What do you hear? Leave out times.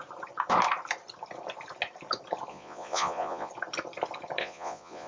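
Spoon scraping and tapping a plastic container while scooping topping onto cabbage rolls in an electric multi-cooker, with wet clicks and drips from the simmering pot. Irregular small clicks throughout, with a few sharper knocks.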